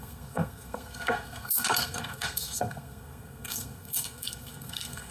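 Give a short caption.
Scattered light clicks and taps from eating and handling small things at a table.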